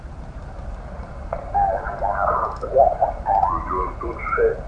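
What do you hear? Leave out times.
Receiver speaker hissing with band static.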